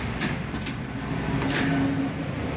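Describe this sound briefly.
CNC vertical milling machine cutting metal with an end mill: the spindle and cut make a steady noise, while flying chips rattle against the guards in many small clicks.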